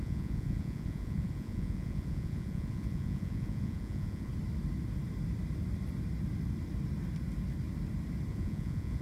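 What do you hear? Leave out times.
Cabin noise inside a Boeing 737 on final approach: a steady low rumble with a faint steady whine.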